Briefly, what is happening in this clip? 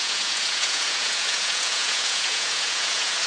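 Bacon frying on a Blackstone steel flat-top griddle: a steady sizzle of spitting fat.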